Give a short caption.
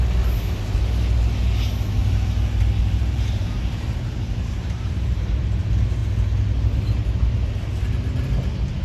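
A freight train of refrigerated boxcars rolling past: a steady low rumble of steel wheels on the rails.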